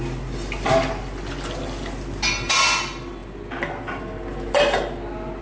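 Metal cookware clanking: a steel bowl and utensils knocking against the metal kadai and stove, about five sharp clanks with a brief ring, the loudest around two and a half and four and a half seconds in.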